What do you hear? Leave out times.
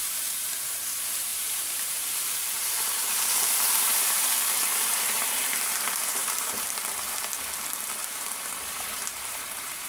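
Vegetables sizzling steadily in hot oil in a nonstick wok, with a few short knocks and scrapes of a wooden spatula stirring them.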